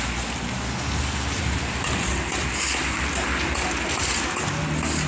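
City street ambience: a steady low rumble of traffic, with a run of sharp clicks about twice a second starting about two seconds in.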